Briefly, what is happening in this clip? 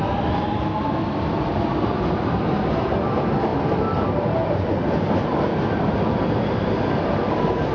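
Osaka Municipal Subway 20 series electric train moving along a station platform, with running and wheel-on-rail noise. Its motor whine rises in pitch as it gathers speed.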